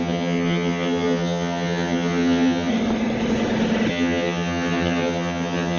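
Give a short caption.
Diesel locomotives of a narrow-gauge White Pass & Yukon Route passenger train, working steadily: an even purr with a constant low hum, over the broad noise of the moving train.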